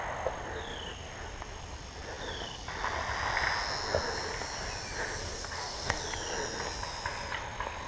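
Woodland ambience: a steady high insect buzz that cuts off about seven and a half seconds in, and a short falling bird chirp repeated every second or two. Over it run rustling from movement through brush and a few sharp clicks, the loudest about five and a half seconds in.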